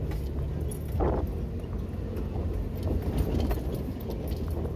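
Jeep engine running low and steady while crawling off-road over rocky ground, with scattered knocks and rattles from the body and suspension.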